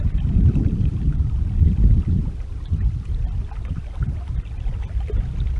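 Wind buffeting an action camera's microphone: a low, uneven rumble.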